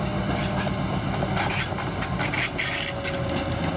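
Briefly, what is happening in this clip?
Passenger train hauled by a 2TE10L diesel locomotive going by.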